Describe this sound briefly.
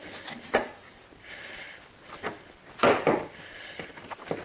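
Irregular knocks, scrapes and short squeaks as a metal hinge pin is forced by hand through the tight slots of a plastic grass catcher cover's hinge.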